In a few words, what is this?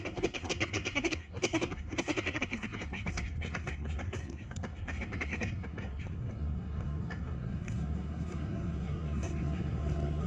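animal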